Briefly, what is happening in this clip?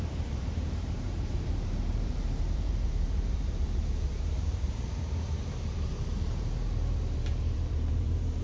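Coach's diesel engine idling steadily, heard from inside the passenger cabin as a low, even hum.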